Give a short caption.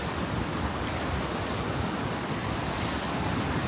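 Small waves washing in and splashing against a rock shelf at the water's edge.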